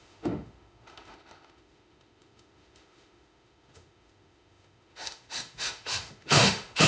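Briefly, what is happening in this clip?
Cordless drill driving screws with washers through a wooden board into a boat stringer, in several short whirring bursts.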